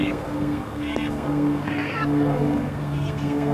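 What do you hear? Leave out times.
Open-air ambience on a playing field: distant voices and a low steady droning hum that comes and goes.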